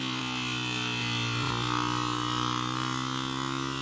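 Honda dirt bike engine running at steady high revs while the bike is held up on its back wheel in a wheelie, its pitch dipping briefly a couple of times.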